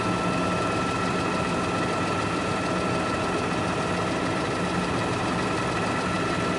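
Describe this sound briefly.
Garbage truck standing with its engine running, a steady hum carrying a high whine.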